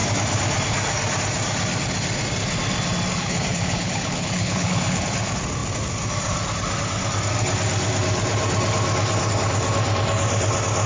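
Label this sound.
car engine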